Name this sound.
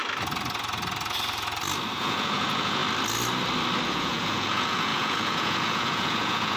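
tractor engine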